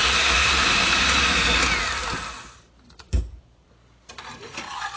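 Handheld electric mixer whipping egg white and sugar in a stainless steel bowl, a steady high whine that winds down when it is switched off about two seconds in. A single knock follows, then light clatter near the end.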